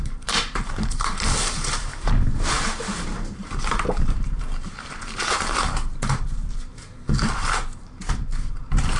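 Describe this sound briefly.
A cardboard hockey card hobby box being torn open and its foil card packs handled and ripped: a long run of irregular tearing, crinkling and rustling.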